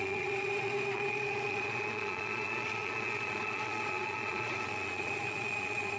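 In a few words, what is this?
vacuum cleaner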